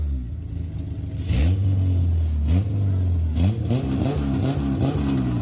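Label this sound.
car engine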